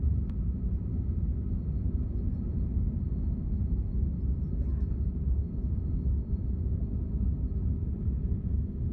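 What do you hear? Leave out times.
Jet airliner's engines heard from inside the cabin during the takeoff run.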